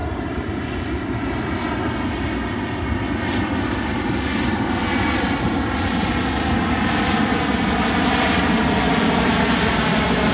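A large four-engine jet transport aircraft flying low overhead, its engines roaring and whining. The sound grows steadily louder as the plane approaches, and the whine slowly falls in pitch.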